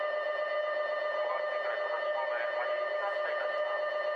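Station platform departure bell ringing steadily on one held pitch with overtones, signalling that the train is about to leave. It starts just after a sudden break and stops abruptly at the end.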